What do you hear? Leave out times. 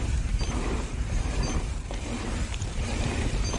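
Downhill mountain bike rolling fast down a dirt trail: a steady low rumble and hiss of knobby tires on hardpack and wind on the microphone, with scattered knocks and rattles from the bike over bumps.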